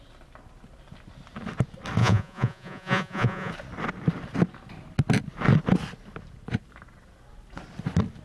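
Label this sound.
dog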